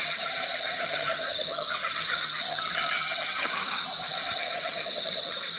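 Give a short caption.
Cicadas droning in a steady high whine.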